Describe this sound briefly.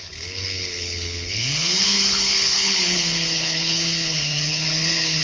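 Chainsaw cutting through a small tree trunk.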